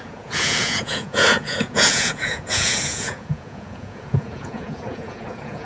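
A person making a string of loud, breathy snorts or exhales close to the microphone, bunched in the first half, with a few soft low thumps.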